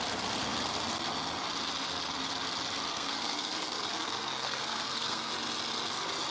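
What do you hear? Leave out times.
Pro stock 4x4 pulling truck's engine running steadily at idle.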